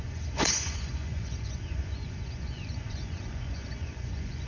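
Golf driver swung and striking a ball off the tee about half a second in: a quick swish and a single sharp crack. Faint bird chirps follow.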